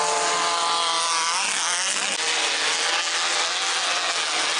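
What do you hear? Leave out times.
Several 1600cc off-road race buggies running hard around a dirt track, their engines overlapping.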